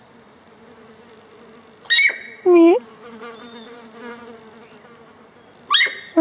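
Sika deer hind mew calls, twice: each a short high squeal followed by a lower mew that falls in pitch. The pairs come about two and six seconds in, over a faint steady insect buzz.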